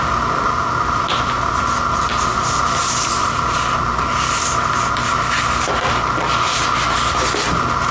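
Hands handling a vinyl LP and its paper sleeve and jacket: two soft sliding swishes as the record comes out, then a few light clicks and taps as it is turned over. A steady faint high hum sits underneath.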